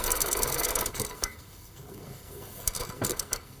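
Industrial lockstitch sewing machine stitching a seam with a fast, even rhythm for about a second and a half. It stops, then runs again briefly about three seconds in as the curve is eased through.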